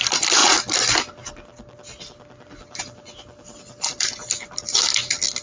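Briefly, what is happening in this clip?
Foil trading-card pack wrappers torn open and crinkled by hand, in about five bursts of ripping and crackling with short pauses between.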